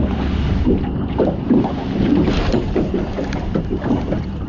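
Outboard motor running as a small open boat travels over choppy water, with water knocking against the hull at irregular moments and wind on the microphone.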